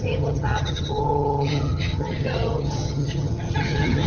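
A young goat bleating, with one drawn-out call about a second in, amid people's voices.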